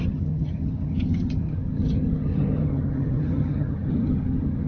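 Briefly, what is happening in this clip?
Car driving, heard from inside the cabin.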